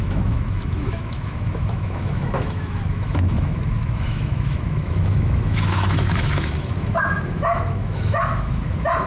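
Concrete mixer's engine running with a steady low rumble, two sharp knocks about two and a half and three and a half seconds in, and a dog barking four times near the end.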